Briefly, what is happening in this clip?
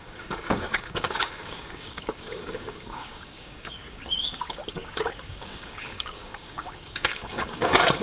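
Muddy ditch water sloshing and splashing.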